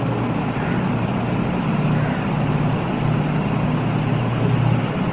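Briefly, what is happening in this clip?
Steady low mechanical hum with a constant rushing noise over it, unchanging throughout.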